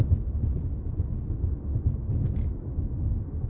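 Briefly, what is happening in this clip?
Steady low road and engine rumble inside the cabin of a 2022 Jeep Compass Latitude while driving.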